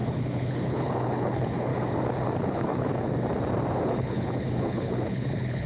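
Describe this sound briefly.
Wind buffeting the microphone in gusts that swell and ease, over a steady low hum.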